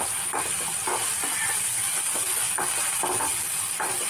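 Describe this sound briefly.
Chopped tomato, onion and capsicum sizzling in oil in a metal kadai, with a metal spoon scraping and clicking against the pan as the vegetables are stirred.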